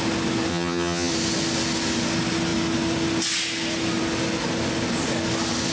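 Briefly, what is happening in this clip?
CNC router spindle running steadily with a strong, even whine while its cutter machines a wooden block.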